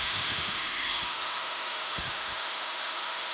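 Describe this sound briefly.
Panasonic EZ7960 cordless drill driver, on an 18 V battery, spinning up and running steadily with no load.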